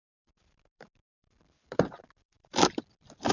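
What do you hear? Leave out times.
Cardboard box being slit along its tape with a knife and its flaps pulled open: short, separate scrapes and rustles.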